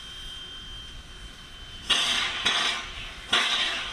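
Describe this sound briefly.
Steam locomotive W934 working slowly with a steady hiss of steam.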